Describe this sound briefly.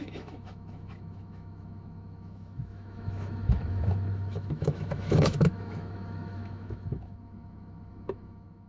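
Scattered clicks, knocks and scrapes of small objects being handled, over a faint steady hiss.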